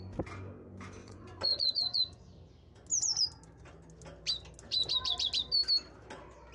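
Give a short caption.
Great tit singing and calling.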